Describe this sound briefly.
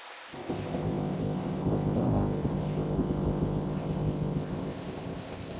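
Heavy rain with rolling thunder: a steady hiss of rain.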